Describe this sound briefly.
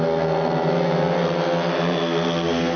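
Several speedway motorcycles racing together, their 500 cc single-cylinder methanol engines running at full throttle in a steady, continuous drone.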